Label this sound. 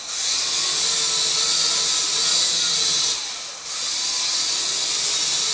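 quadcopter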